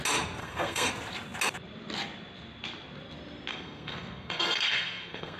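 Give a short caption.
Hammer tapping a small cut brick down into place in a floor-drain opening.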